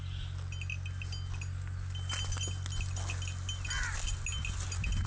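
Birds chirping in short, high repeated notes over a steady low hum, with a couple of loud low thumps near the end.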